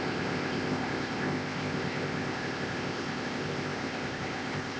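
Steady cabin noise inside a Boeing 747-8 airliner on final approach: the even rush of airflow over the fuselage with the engines' low hum beneath it.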